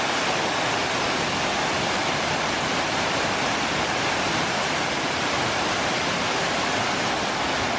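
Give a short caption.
Man-made waterfall cascading down stepped rock ledges into a pool.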